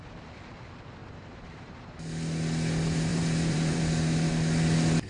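Outboard motor running steadily at speed with the boat underway, a loud even engine hum that starts suddenly about one and a half seconds in and cuts off sharply about three seconds later. Before and after it there is only a lower rushing noise.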